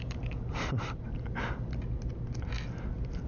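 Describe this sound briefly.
Small screwdriver driving a thread-forming plastite screw into 3D-printed plastic parts.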